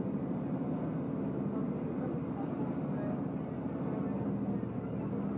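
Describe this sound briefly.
Passenger ferry's engines running with a steady low drone, heard from inside the boat's cabin.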